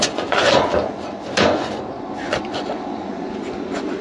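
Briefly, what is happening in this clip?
York condenser fan motor running with a steady hum and irregular knocks and rattles, its mounting bolts loose.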